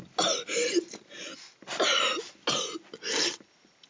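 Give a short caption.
A boy coughing repeatedly, about eight harsh coughs in an irregular string.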